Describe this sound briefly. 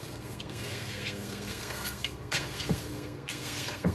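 Hands squishing and kneading raw meatloaf mixture of ground meat, oatmeal and eggs in a bowl: soft wet squelches with scattered sharp smacks, over a steady low hum.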